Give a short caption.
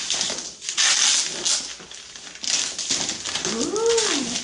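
Wrapping paper and tissue paper being torn and crumpled in repeated bursts as a present is unwrapped.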